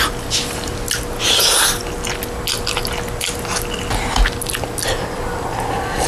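A person eating noodles close to the microphone: a slurp at the start and another about one and a half seconds in, with chewing and wet mouth clicks between.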